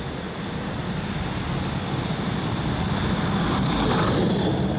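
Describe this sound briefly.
Steady street traffic noise.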